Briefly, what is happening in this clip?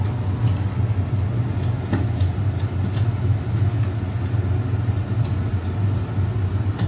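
Fire crackling: a steady low rumble with irregular sharp crackles scattered through it.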